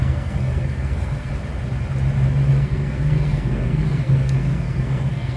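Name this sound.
rumble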